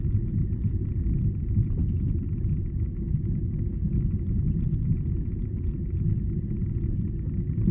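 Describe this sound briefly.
A car driving slowly over a rough dirt and gravel track, heard from inside the cabin: a steady low engine and road rumble with scattered knocks.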